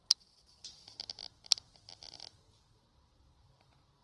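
A cat hissing in several short bursts, starting about a second in and stopping before the halfway point, with two sharp clicks among them; the crouched, ears-back cat is showing a defensive warning.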